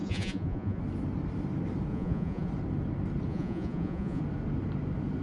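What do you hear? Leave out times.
Camera shutter clicking.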